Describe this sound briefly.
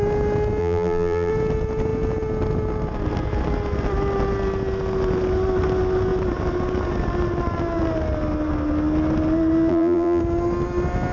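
Kawasaki ZX6R inline-four engine running hard on track, heard from a camera mounted on the bike.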